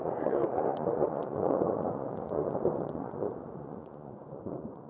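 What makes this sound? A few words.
thunder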